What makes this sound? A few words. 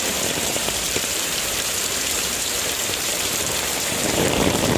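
rain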